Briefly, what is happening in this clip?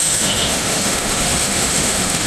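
Sliced onions, green chillies and whole spices being mixed by hand with oil in a steel pot. A few short clinks and scrapes against the pot's side stand out over a steady hiss.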